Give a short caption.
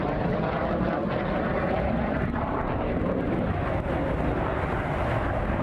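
An airplane flying past overhead, its engine noise loud and steady.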